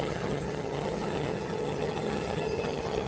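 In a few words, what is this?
freight train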